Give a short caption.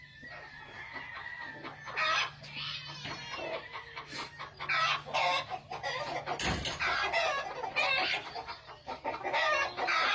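Chickens clucking and roosters crowing in a pen, calls coming one after another.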